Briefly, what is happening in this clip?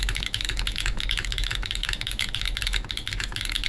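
Continuous typing on a Mode Loop TKL mechanical keyboard with stock-lubed Obscura switches, a carbon fiber plate and GMK keycaps.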